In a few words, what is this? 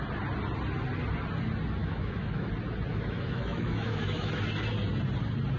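traffic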